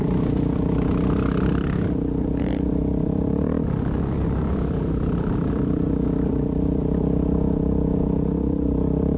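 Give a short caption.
ATV engine running steadily at a fairly constant speed while riding a dirt trail.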